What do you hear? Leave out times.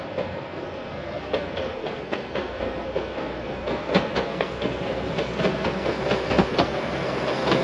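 A train passing on the track, its wheels clicking over rail joints in a rapid rhythm.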